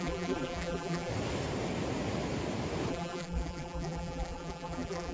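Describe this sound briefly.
Ocean surf breaking and washing up a sand beach: a steady rush of noise, with some wind on the microphone.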